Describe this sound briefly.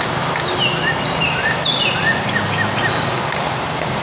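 Rural outdoor ambience: small birds chirping and calling with many short, high notes, some sliding down in pitch, over a steady low hum.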